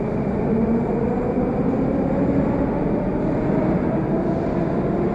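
Moscow metro train running past the platform out of view: a steady rumble of wheels on rails with a motor whine that rises in pitch as it picks up speed.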